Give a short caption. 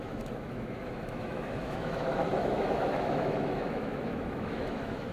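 Car interior noise while driving: steady engine and road noise heard inside the cabin.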